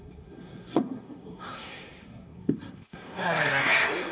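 A person's drawn-out, breathy vocal exclamation starting about three and a half seconds in, after a quieter stretch with two sharp clicks.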